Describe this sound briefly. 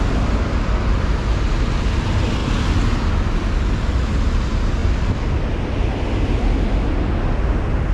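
Rain and city traffic on a wet road: a steady hiss of tyres through water and falling rain, swelling as each bus, car and taxi passes.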